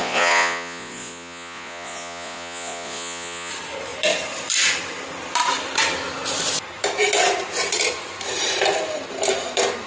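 Kitchen dishes being handled: steel plates and pots clattering in a dish rack and a plate set down on a stone counter. A loud clatter at the start, a quieter spell of a few seconds, then scattered clinks and knocks through the second half.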